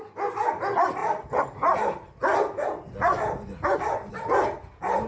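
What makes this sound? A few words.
dog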